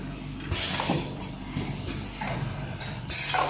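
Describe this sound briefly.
Dual-head spin welding machine cycling.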